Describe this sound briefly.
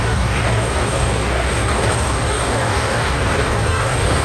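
Slow, busy city street traffic: several car engines running in a steady low rumble, mixed with road noise.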